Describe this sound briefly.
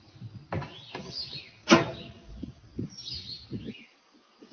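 Small birds chirping and singing throughout, with occasional sharp knocks and clinks of kitchen things being handled on a wooden table.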